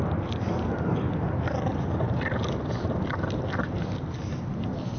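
A French bulldog puppy chewing raw chicken on the bone, with scattered short crunches and clicks, over a loud steady low rumble.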